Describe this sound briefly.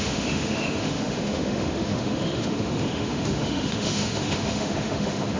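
A steady low mechanical hum, like an engine idling, with a few faint short high chirps over it.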